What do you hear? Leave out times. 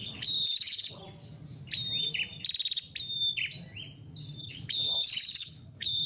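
Female prenjak calling.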